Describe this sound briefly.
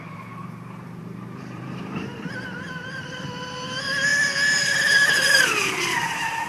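The high whine of a fast electric RC boat, an Aeromarine Jesse James 21 driven by a Leopard 4074 brushless motor on a 5S2P pack, running flat out across the water: the whine rises and grows louder.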